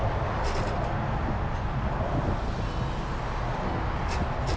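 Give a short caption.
Steady rushing noise of wind and rolling tyres picked up by a GoPro on a moving bicycle.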